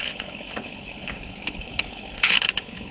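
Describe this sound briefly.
Handling and movement noise in a composite boat hull: scattered light clicks and knocks over a low steady rumble.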